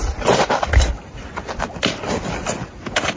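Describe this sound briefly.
Irregular crunching footsteps, sparse and faint for a stretch.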